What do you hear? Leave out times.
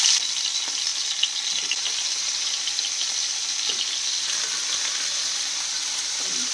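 Paneer cubes sizzling in hot ghee in a frying pan on a low flame: a steady frying hiss with small pops and crackles.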